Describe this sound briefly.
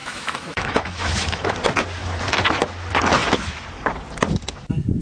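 Car tyre rolling over and crushing objects on asphalt.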